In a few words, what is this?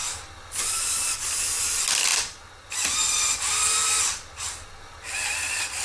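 toy motor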